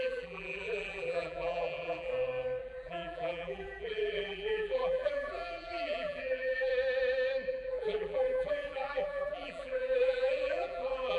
Penglai Park, Shanghai - singing
Walking through the park, A middle-aged are singing, Binaural recording, Zoom H6+ Soundman OKM II
26 November 2013, 16:58